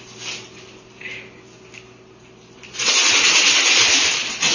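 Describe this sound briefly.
Plastic film crackling and rustling loudly under a cat's paws as it scrambles and jumps on a desk.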